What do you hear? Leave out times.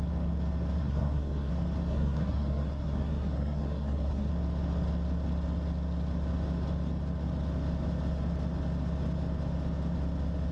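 Rans S-6S Coyote II light aircraft's engine and propeller droning steadily in cruise flight, heard inside the cockpit.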